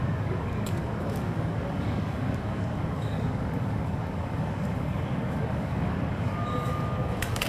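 Steady low background hum of a large public room, with a few faint clicks: one about half a second in and two close together near the end.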